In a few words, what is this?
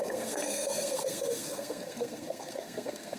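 scuba bubbles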